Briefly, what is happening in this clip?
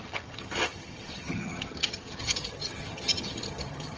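Knife cutting through a piglet carcass's leg at the joint.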